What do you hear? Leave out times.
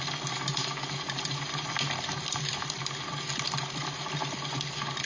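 Fire crackling, with frequent small irregular pops over a steady hiss and a low hum.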